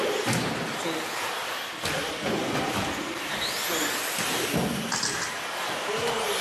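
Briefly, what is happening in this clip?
A pack of electric 2WD RC buggies racing together: the motors and gears whine, rising and falling over and over as the cars accelerate and brake, with sharp knocks from cars landing jumps and striking the track.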